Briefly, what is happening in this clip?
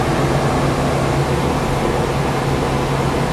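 Gas furnace running while it fires: a steady whoosh of blower and burners over a low hum. A few brief clicks break through it.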